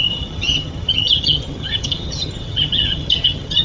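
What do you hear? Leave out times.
Eurasian blackcap singing.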